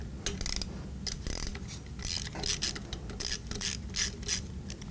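Ratchet and 3/8-inch socket working the nuts off a washer motor's mounting studs: faint, irregular clicks and rasps in short strokes.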